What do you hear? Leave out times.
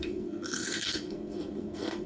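A person chewing and biting into a fried chicken samosa.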